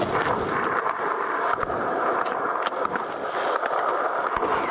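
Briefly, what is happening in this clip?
Skateboard wheels rolling on rough concrete, a continuous rumbling roll, broken by occasional sharp clacks of the board's tail and landings.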